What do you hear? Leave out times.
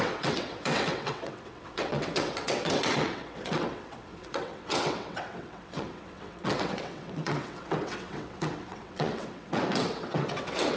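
A plastic tail light assembly being pushed and wiggled into its recess in a Porsche 991's rear bodywork.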